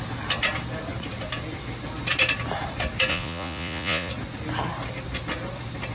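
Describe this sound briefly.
Irregular light clicks and scrapes of an upstream oxygen sensor being spun out of its threaded exhaust-pipe bung by hand, its wire and connector rattling against the pipe, over a steady low hum.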